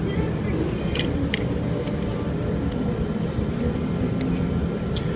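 A few faint, sharp clicks of metal surgical instruments being handled, scattered over a low, steady background hum.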